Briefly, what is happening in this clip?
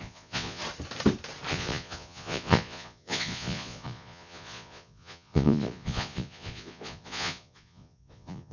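Packaging rustling and crinkling as a hydraulic lift power unit is unpacked from its cardboard shipping box and wrapping, in irregular bursts with a few knocks.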